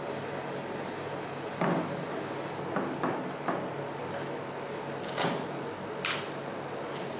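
Steady hum of a rolled-ice-cream machine's cold plate, with sharp knocks and clicks as a Nutella jar is set down on the steel plate and its lid unscrewed; the loudest knock comes about one and a half seconds in. Near the end comes a crinkle as the foil seal is peeled.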